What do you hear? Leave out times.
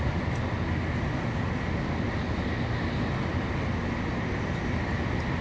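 Cabin noise inside a Nozomi Shinkansen bullet train running at high speed, partly in a tunnel: a steady rush and rumble.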